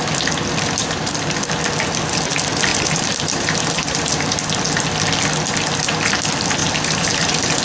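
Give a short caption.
Beef lumpia shanghai rolls deep-frying submerged in hot oil in a pan: a steady sizzle with many small crackling pops.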